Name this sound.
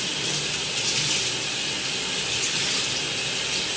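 water faucet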